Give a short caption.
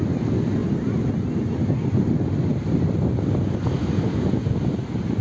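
Wind buffeting the microphone over the steady wash of small waves breaking and running up a sandy beach.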